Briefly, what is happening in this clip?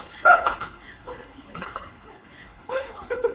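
A person laughing and giggling in short bursts.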